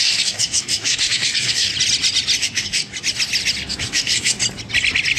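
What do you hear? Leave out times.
A crowd of young common mynas calling together in a continuous, rapid chatter: the food-begging calls of fledglings gaping for food.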